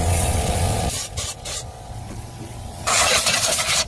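Compressed air from an air blow gun cleaning debris off an engine. A steady rush cuts off about a second in, followed by three short blasts and then one longer, louder blast near the end.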